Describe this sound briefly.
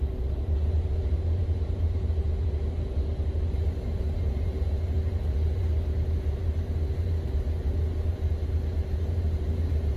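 Jet airliner cabin noise on final approach to landing: a steady low rumble of engines and airflow, with a steady hum over it.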